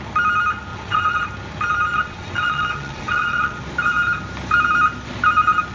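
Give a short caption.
Freightliner Condor diesel garbage truck's engine revving up.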